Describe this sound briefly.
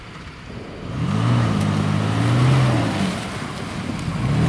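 Off-road SUV engine, mostly a lifted Mitsubishi Pajero Sport's, revving up and falling back again and again as it pushes through deep snow.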